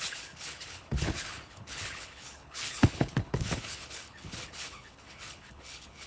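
Children bouncing on a garden trampoline: dull thumps as feet land on the mat, the loudest a quick run of three around the middle, with short scuffing noises in between.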